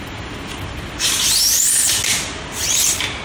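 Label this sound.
tape measure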